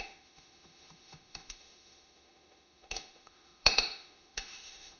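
Chef's knife chopping lox on a cutting board: scattered sharp taps of the blade against the board, the loudest about four seconds in.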